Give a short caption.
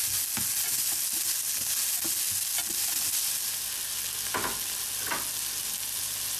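Chopped onions, green chillies and curry leaves sizzling in hot oil in a non-stick frying pan while a spatula stirs and scrapes them against the pan.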